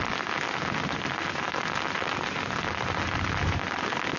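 Heavy rain falling on shallow floodwater: a dense, steady hiss of drops hitting the water, peppered with many small sharp splashes.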